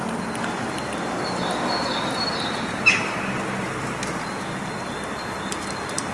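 Steady outdoor street ambience with a low hum, and a single short bird chirp about two and a half seconds in.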